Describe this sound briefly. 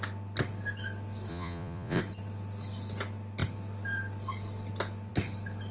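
Hand roller worked back and forth through a thin layer of liquid photo-emulsion on a metal etching plate: a quick run of short hissing strokes with sharp clicks between them.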